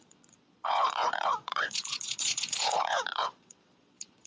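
Scraping, crunching handling noise from a hand gripping a freshly caught fish right against the phone's microphone, in one stretch of about two and a half seconds starting about a second in, with a few faint ticks after.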